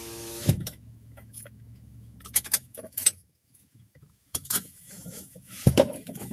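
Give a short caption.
Inside a car: low rumble of the car moving slowly over rough dirt, fading as it comes to a stop.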